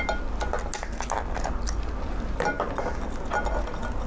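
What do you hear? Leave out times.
Dense crackling and clicking of a raw swimming crab's shell being prised apart and broken by hand, close to the microphone, over a steady low hum.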